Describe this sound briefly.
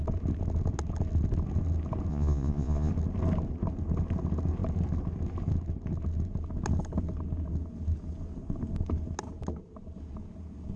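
Wind buffeting a handlebar-mounted camera's microphone over the low rumble of mountain bike tyres rolling at speed.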